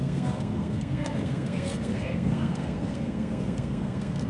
Soundscapes > Indoors
Walmart self check out
Walking through an aisle, going to self checkout and scanning an item. I didn't complete the transaction. Recorded on my Google pixel 9.